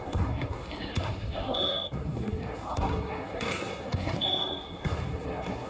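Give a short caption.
A volleyball being struck by hands and forearms during a rally, about five sharp hits echoing in a large sports hall, with players calling out and a few short high squeaks.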